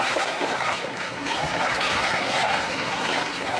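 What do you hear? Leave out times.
Shallow water splashing and sloshing as a person and a dog wade and crawl through it, with many small splashes.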